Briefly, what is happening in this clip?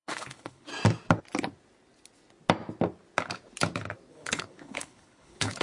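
Plastic and glass makeup items (mascara tube, concealer, foundation bottle, brushes) being picked up and set down on a tabletop: irregular sharp clicks, clacks and knocks, some in quick clusters.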